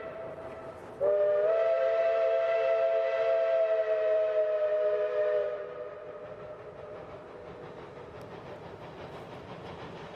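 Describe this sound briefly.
Steam locomotive whistle sounding a chord of several notes.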